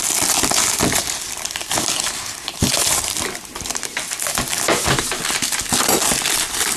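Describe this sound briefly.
Clear plastic wrapping being peeled off a Blu-ray case and crumpled by hand, crinkling and crackling irregularly throughout.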